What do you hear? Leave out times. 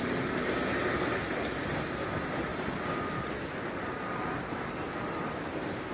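Steady city street noise of vehicles going by, with wind on the microphone. A faint high tone repeats in short dashes.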